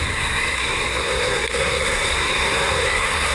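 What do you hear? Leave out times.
Go-kart running laps, heard from on board, its motor pitch rising again and again as it speeds up.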